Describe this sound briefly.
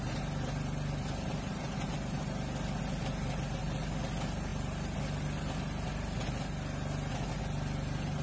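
A small engine runs steadily on an outrigger fishing boat: an unchanging low engine hum with no rise or fall in speed.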